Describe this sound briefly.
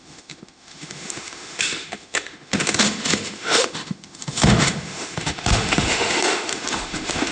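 Utility knife slitting the packing tape on a cardboard box, with the box being handled: scratchy slicing and scattered knocks and taps on the cardboard.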